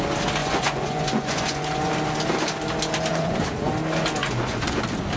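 VW Golf Mk2 rally car heard from inside the cabin at speed on gravel: the engine runs hard at high steady revs while loose stones rattle against the underside. The engine note drops about four and a half seconds in.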